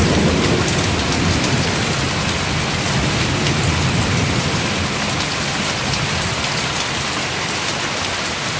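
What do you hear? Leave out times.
Steady rain falling.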